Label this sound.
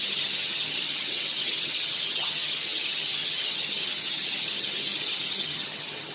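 hiss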